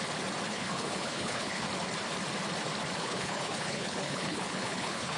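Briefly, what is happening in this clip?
Thawing mountain stream running and splashing over rocks beneath ledges of ice, a steady rush of water.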